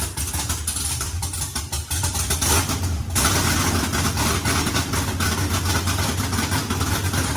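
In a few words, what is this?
truck engine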